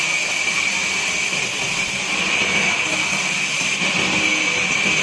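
Vertical band sawmill running, its blade ripping lengthwise through a squared timber: a steady, high-pitched machine noise.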